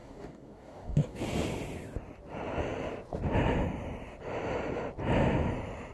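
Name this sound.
breathing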